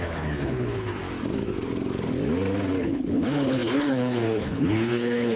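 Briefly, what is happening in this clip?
KTM two-stroke enduro motorcycle engine revving up and down constantly under the rider's throttle as it picks through the trail.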